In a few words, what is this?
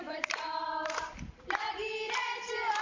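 group singing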